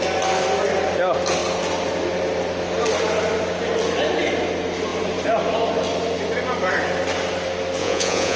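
Badminton rackets striking shuttlecocks on nearby courts: sharp cracks about every second, the loudest near the end, echoing in a large hall over a steady hum.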